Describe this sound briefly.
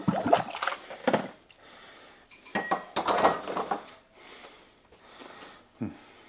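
Dishes and cutlery clattering: scattered knocks and clinks of plates, bowls and utensils being handled and set down.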